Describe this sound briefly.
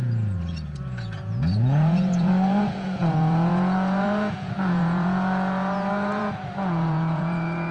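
Suzuki Jimny rally car's engine revving hard under full acceleration.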